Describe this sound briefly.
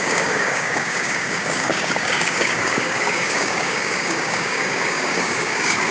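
Creek water flowing steadily over a shallow, stony bed, with scattered small clicks and splashes.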